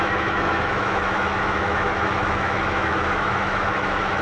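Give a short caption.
Metal lathe running, its cutting tool taking a pass along a shaft built up with silicon bronze braze to bring it to size: a steady cutting hiss over the hum of the motor and gearing.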